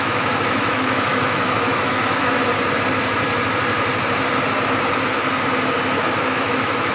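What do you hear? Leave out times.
Steady mechanical hum of building ventilation machinery: an even rush of air with a few faint steady tones, unchanging throughout.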